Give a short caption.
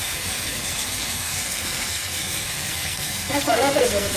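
Sliced onions and chopped tomato frying in hot oil in a metal kadai, sizzling steadily.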